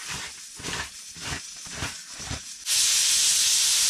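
Spoon stirring in a cooking pot over the fire, about eight short scraping strokes, then about three seconds in a sudden loud, steady hiss of steam from the pot.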